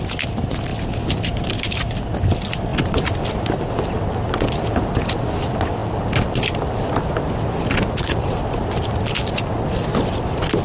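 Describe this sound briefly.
Kitchen knife tapping down through garlic cloves onto a wooden cutting board as the root ends are sliced off.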